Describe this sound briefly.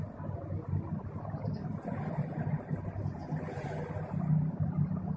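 Pot of mash (urad) daal boiling on a gas burner: a steady low rumble of flame and bubbling.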